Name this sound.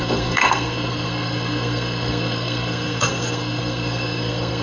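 serving spoon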